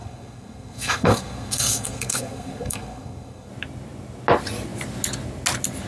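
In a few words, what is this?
computer mouse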